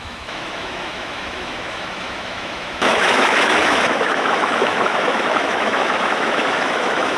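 Small rocky stream rushing over stones, a steady wash of water that gets suddenly louder about two and a half seconds in and eases back a little a second later.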